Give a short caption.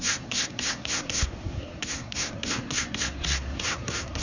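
Hand brush scrubbing a wet, soapy car door trim panel.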